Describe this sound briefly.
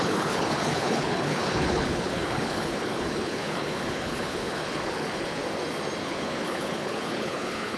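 Boeing 737-500's CFM56 jet engines running at taxi power as the airliner moves off.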